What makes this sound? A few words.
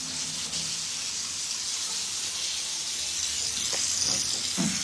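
hiss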